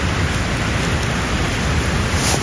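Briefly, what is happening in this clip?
Steady rushing noise.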